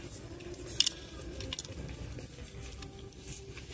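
A silver chain-link bracelet jingling as the hand handles a sweater on a rack, with two sharp metallic clinks about one second and just under two seconds in.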